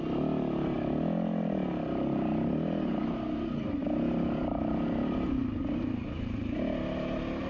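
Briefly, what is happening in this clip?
Yamaha WR450F dirt bike's single-cylinder four-stroke engine revving up and down with the throttle while riding rocky singletrack, with clattering from rocks and the bike over the rough ground.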